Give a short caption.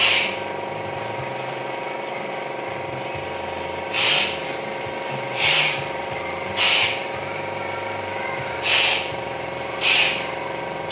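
Izumi Max OM 0724 24-litre oil-less air compressor running with a steady motor hum.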